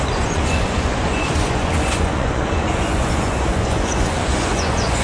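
Steady low rumble of distant expressway traffic, with a few faint, short bird chirps.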